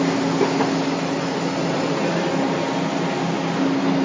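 Steady machine hum and hiss from a concrete-block clamp cuber at work, with two light clicks under a second in.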